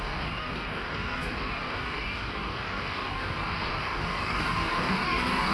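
A Tata truck's engine running as the truck drives past and pulls away along the road, a steady heavy rumble.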